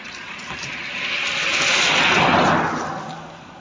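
A vehicle passing by: a rush of road noise that swells to a peak a little past halfway and then fades, dropping in pitch as it goes.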